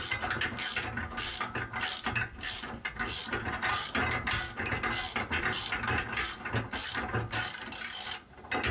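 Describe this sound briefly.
Socket ratchet clicking rapidly as it is swung back and forth, tightening nylock nuts onto bolts through a steel mounting plate.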